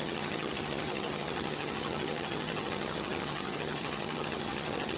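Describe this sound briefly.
Steady low mechanical hum with a held low tone, unchanging throughout: background machine or room noise.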